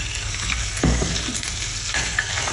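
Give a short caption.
Fish frying in hot oil in a wok, sizzling steadily, with a few sharp knocks of a metal ladle against the pan.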